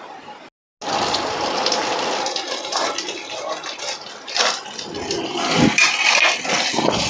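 Thick sauce with fried soya chunks sizzling in a kadai, a steady faint hiss that starts about half a second in. A silicone spatula stirs and scrapes the pan, with a few sharper clicks near the end.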